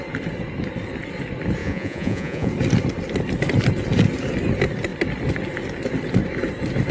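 Electric mountain bike ridden over a rough mountain track: steady tyre rumble with many small clicks and rattles from the bike.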